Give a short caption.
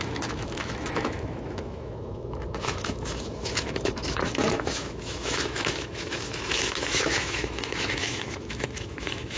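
Paper dollar bills and the plastic envelope pages of a budget binder rustling and crinkling as cash is tucked into an envelope and the pages are turned.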